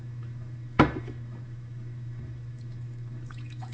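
A plastic juice bottle being handled: one sharp knock about a second in, then a few faint ticks near the end, over a steady low hum.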